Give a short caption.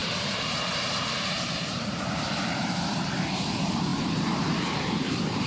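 Panavia Tornado's twin RB199 jet engines running as it taxis past, a steady high whine over a dense rumble.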